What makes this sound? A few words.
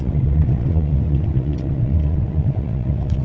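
car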